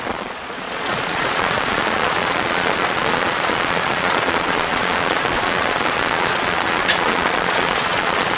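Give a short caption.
Very heavy rain pouring down, a dense, steady hiss of the downpour.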